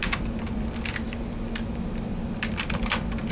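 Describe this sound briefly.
Computer keyboard typing in uneven bursts of keystrokes with short pauses between them, over a faint steady low hum.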